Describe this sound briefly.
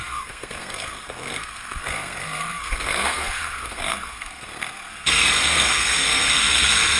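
Trials motorcycle engine revving up and down in quick bursts while it picks its way up a rocky stream bed, with knocks from the rocks.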